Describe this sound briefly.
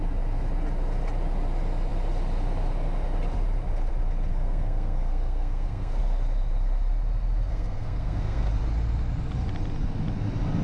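Semi-truck diesel engine running under way, heard inside the cab, its drone changing pitch a few times as the driver shifts gears.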